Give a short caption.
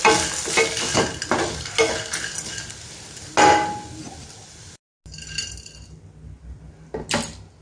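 A wooden spatula stirs and scrapes grated coconut, dried red chilli and whole spices as they dry-roast in a nonstick pan.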